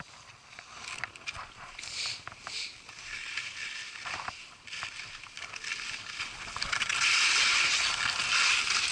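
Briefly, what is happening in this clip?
Alpine skis carving over groomed snow.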